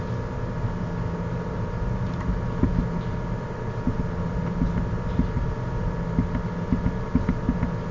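A steady machine-like hum with a low rumble and a few faint steady tones above it.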